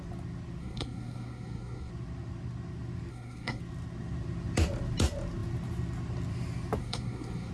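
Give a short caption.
Mallet striking a hollow drive punch through belt leather to make the buckle holes: sharp strikes, often two or three in quick succession, with pauses between holes. A steady low hum runs underneath.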